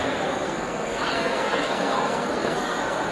meenakshi temple - madurai, tamil nadu, india - meenakshi temple
An evening stroll through the Meenakshi Temple compound.
Recorded November 2007
27 November 2007, ~16:00